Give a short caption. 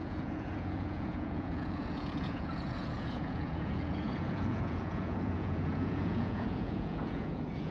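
Trenes Argentinos diesel locomotive 319-237 (class J16) drawing slowly past.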